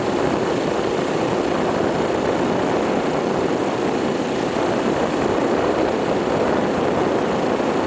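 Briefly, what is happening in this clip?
Small single-cylinder Tecumseh engine of a 1972 Rupp Roadster minibike running under way at riding speed.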